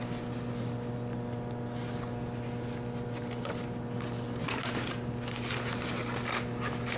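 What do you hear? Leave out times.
Small plastic bag and paper crinkling and rustling, with scattered light clicks and scrapes, as shredded cell-phone particles are handled into a bag.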